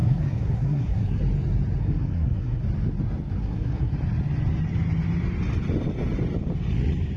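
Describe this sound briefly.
Engines of vintage open racing cars running at low speed as they drive past.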